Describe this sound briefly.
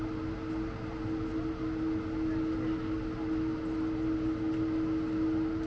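Steady hum inside the cabin of an Airbus A220-100 on the ground, from its Pratt & Whitney PW1500G engines at idle: two unchanging tones over a low rumble.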